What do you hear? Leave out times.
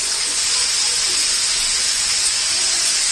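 Hot oil sizzling steadily in a pan as chicken pieces fry on a high flame.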